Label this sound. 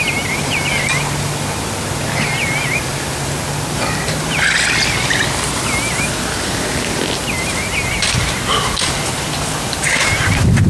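footsteps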